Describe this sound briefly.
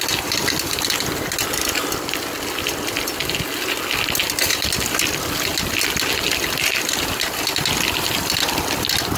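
Bicycle riding along a tarmac path: steady rolling noise from the tyres on asphalt, with frequent small clicks and rattles from the bike.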